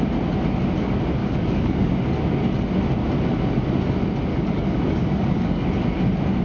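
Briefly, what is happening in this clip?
Steady running noise heard inside an E3-series Shinkansen car at speed: an even, low rumble of the wheels on the track and the car body.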